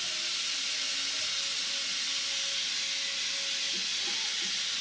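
Pressure cooker on a gas burner hissing steadily as steam escapes at its weight valve while it comes up to pressure.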